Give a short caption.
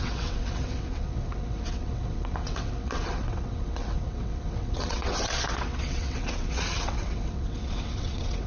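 Scissors snipping through paper in several short runs of cuts, with the paper handled and rustled between them.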